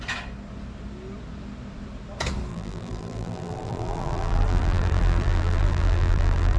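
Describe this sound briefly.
2020 Goodman GSZ14 two-ton heat pump, with a rotary compressor under a sound blanket, starting up in cool mode.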